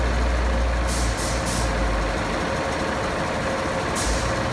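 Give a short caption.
Kirloskar belt-driven reciprocating ammonia refrigeration compressor running steadily, a loud continuous mechanical hum and clatter.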